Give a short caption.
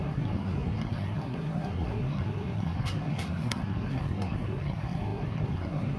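Steady low rumble inside a jet airliner's cabin, from the engines and airflow.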